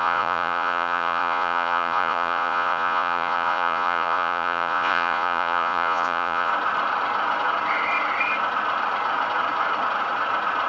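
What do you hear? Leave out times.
Sound decoder in a model class 105 diesel multiple unit playing the engine idling through the model's small speaker, a steady thin running sound without deep bass.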